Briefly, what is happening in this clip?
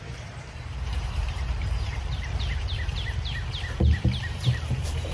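A black plastic barrel being set in place among bush branches.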